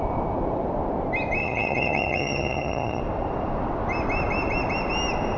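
A songbird sings two short phrases, each a quick run of about six arched notes, about three seconds apart. Under it runs a steady low rushing noise.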